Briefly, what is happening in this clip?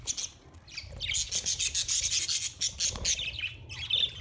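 A flock of budgerigars chirping and chattering in quick runs of short high calls, with the clicking of beaks pecking seed.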